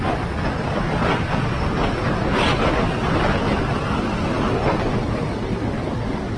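Motorcycle engine running steadily on the move, a continuous low rumble, with wind rushing over the microphone in a few brief gusts.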